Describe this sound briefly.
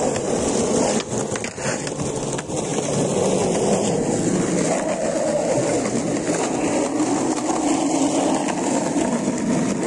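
Skateboard wheels rolling steadily over rough concrete.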